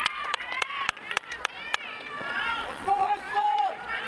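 Several voices shouting and calling over one another on a field hockey pitch, with a quick even run of about eight sharp knocks in the first two seconds and one long held shout near the end.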